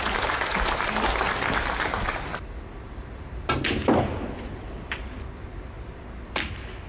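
Audience applause of many hands for about three seconds, cutting off. A second or so later come snooker ball clicks: the cue tip striking the cue ball, then sharp ball-on-ball and cushion knocks. A few fainter ball clicks follow near the end.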